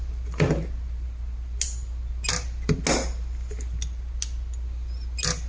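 Spot-welder probe tips being set down on nickel strip over 18650 cells, giving a scattering of light clicks and taps. Two sharper clicks come about three quarters of a second and two and a half seconds in.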